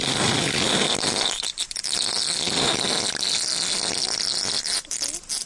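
Water being sucked into the inlet of a PVC siphon pipe: a continuous gurgling sucking sound, heard close up, with brief breaks about two seconds in and near the end.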